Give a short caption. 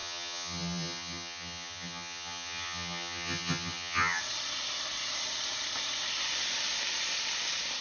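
Bacon pieces frying in bacon grease and butter in a skillet: a steady, loud sizzle.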